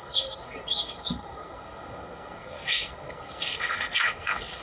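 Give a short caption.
A small songbird singing short, quick warbling phrases in two spells.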